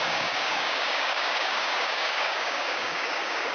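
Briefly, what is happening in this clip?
Mountain stream rushing over rocks, a steady rush of water.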